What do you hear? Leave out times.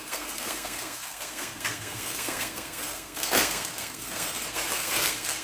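Plastic mailer bag crinkling and rustling as it is handled and opened and clothing is pulled out.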